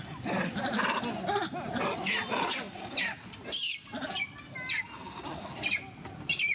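Macaques giving a string of short, high-pitched squealing calls, each falling in pitch, about eight of them from about two seconds in.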